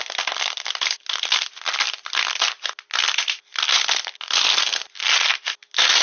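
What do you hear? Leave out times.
Hands squeezing coated lumps of clay so the hardened shell on their surface cracks, giving dense, crisp crackling and crunching in many short irregular bursts.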